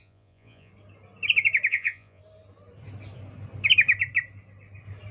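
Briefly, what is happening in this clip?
Female yellow-vented bulbul (trucukan) calling.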